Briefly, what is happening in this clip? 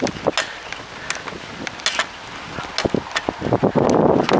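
Bicycle riding uphill, heard from the moving bike: irregular rattles and clicks from the bike and camera over the road surface.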